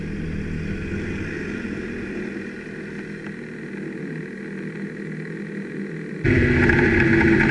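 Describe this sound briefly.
Ski-Doo snowmobile running on the trail, its engine pitch rising and falling with the throttle.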